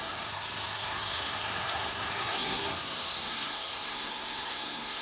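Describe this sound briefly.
Corded angle grinder spinning freely, powered by a 2.5–2.8 kW petrol generator whose OHV engine runs steadily under the load.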